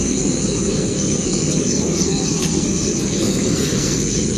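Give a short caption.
Steady high insect chirring, unbroken throughout, over a low steady rumble of outdoor ambience, with a few faint ticks.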